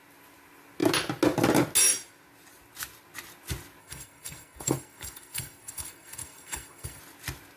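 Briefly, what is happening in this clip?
Wooden spatula knocking and scraping against a ceramic plate while mixing shredded cabbage with egg and flour.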